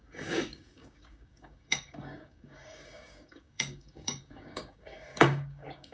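Scattered small clicks and knocks of things being handled, with a few brief soft noises between them.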